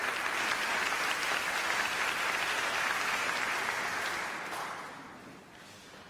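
Audience applauding, the clapping fading away over the last two seconds.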